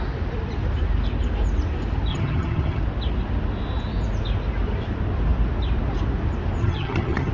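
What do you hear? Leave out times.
Small birds chirping.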